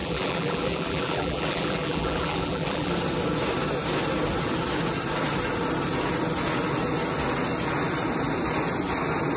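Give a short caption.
Pere Marquette 1225's excursion train running past, a steady rumble with regular clicking from the wheels.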